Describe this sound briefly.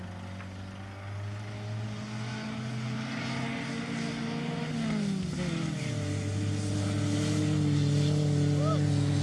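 Two small four-cylinder cars, an Eagle Talon 2.0 and an Oldsmobile Achieva 2.3 Quad 4, racing flat out across a field.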